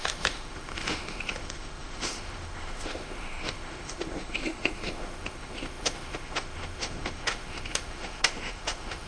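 A man chewing a large mouthful of ssam (a leaf wrap of spicy pork bulgogi and rice), with many short wet mouth clicks and smacks that come more often in the second half.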